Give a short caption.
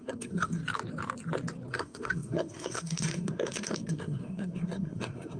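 Close-up crunching and chewing of boiled slate pencils.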